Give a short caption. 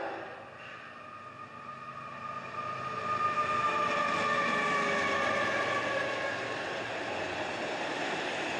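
Freight train passing.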